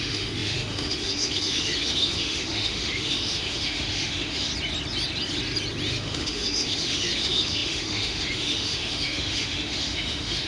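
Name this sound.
birds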